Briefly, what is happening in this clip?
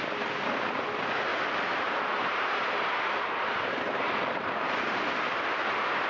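Dense fireworks barrage launched from the Taipei 101 skyscraper, the many bursts running together into one steady, loud crackling rush.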